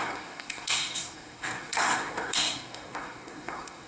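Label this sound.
circuit board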